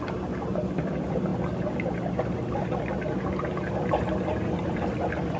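Vanilla extract poured from a plastic jug into an ice cream batch freezer, a steady trickle of liquid, over a low steady hum.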